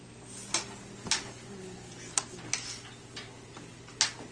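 Scattered sharp clicks and taps, about six of them, from students' dry-erase markers and math boards at their desks, over faint children's murmuring and a steady low hum.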